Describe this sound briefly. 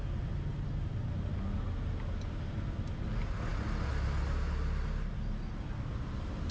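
Steady motor-vehicle engine and traffic noise, rising and falling in pitch in places, with a few light metal clicks of a T-handle wrench on the scooter's CVT cover bolts.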